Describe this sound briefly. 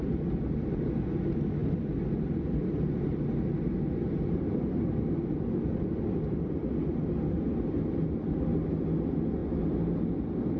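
Boeing 737-800 taxiing, heard from inside the cabin: a steady low rumble of its CFM56 engines at taxi power and its wheels rolling over the concrete, with a steady low hum under it.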